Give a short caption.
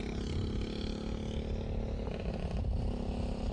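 Go-kart engine running as the kart laps the track, its note rising and falling, with a steady low rumble underneath.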